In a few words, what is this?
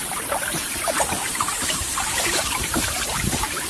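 water splashing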